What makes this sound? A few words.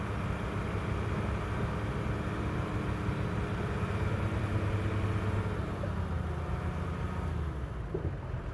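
motor grader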